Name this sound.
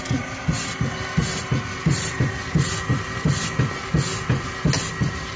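machinery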